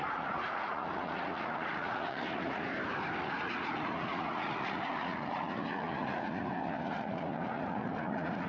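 A BAE Hawk jet trainer's turbofan engine running steadily as the jet flies past, a continuous loud jet noise. A tone within it dips in pitch about two and a half to three and a half seconds in.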